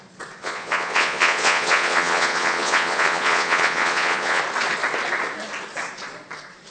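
Audience applauding. A few scattered claps at first, swelling into full applause about half a second in, then thinning and fading out near the end.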